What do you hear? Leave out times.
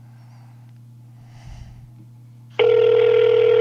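Telephone ringback tone heard down the line while the call is being transferred.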